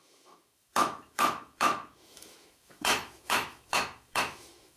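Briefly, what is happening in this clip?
Hand hammer forging hot steel bar stock on a steel anvil.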